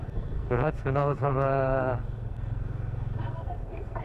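Motorcycle engine running steadily at low revs. A voice talks over it from about a second in, for roughly a second and a half.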